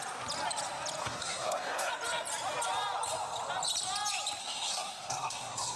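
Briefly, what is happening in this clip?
Live court sound from a basketball game: the ball bouncing on a hardwood floor and players calling out in a large, echoing arena.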